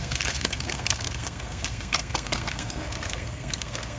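Small seasoning sachets being crinkled and torn open by hand, soft irregular crackles over a low steady rumble.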